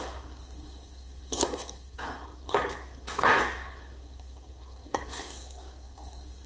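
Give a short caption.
Kitchen knife chopping long beans into small pieces on a thick round wooden chopping board.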